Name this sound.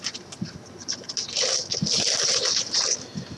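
plastic bag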